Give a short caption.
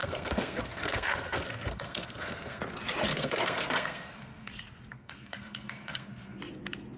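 Cardboard toy-car packaging being handled and opened: irregular scraping, tapping and rustling of card and plastic as an RC car is slid out of its box.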